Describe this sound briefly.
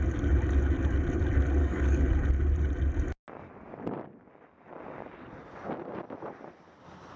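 Loud, steady wind buffeting and road rumble on a moving camera's microphone while riding.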